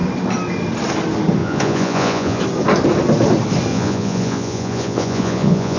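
Kintetsu 8800-series electric train with field-phase control, heard from inside the car, running as it nears a station stop. A steady rumble of wheels and motors, with irregular clacks over rail joints.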